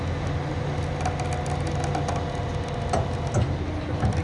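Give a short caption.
Wrecker's engine running steadily under load as it winches a submerged pickup truck up the bank by cable.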